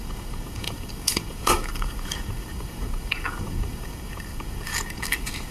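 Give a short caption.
Hard plastic toys handled on a table.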